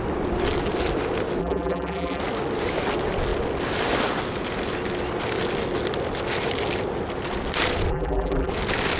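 Plastic packaging crinkling and rustling as a shipping mailer and a clear plastic bag are cut open with a folding knife and pulled apart, with a few louder crackles near the end.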